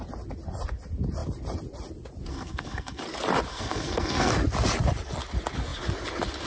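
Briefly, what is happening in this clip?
Handling noise of putting on chest waders and wading boots: fabric rustling, a clip or buckle clicking, laces being pulled, and scattered sharp knocks as the boots shift on loose stones, over a low rumble.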